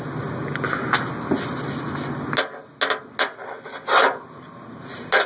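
Compression tester hose being screwed by hand into a spark plug hole: rubbing and a few sharp clicks and knocks as the hose and its fitting touch engine parts, mostly in the second half.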